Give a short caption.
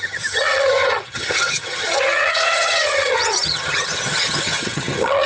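High-pitched wild animal calls: a quick run of squeaks.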